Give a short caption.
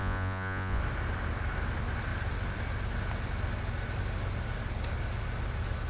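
Farm tractors pulling dump trailers, their engines running with a steady low drone.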